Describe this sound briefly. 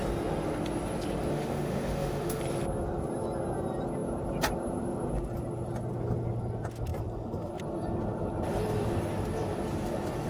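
Steady rumble of a jet airliner's engines and cabin air at taxi power, heard inside the passenger cabin as the plane taxis after landing.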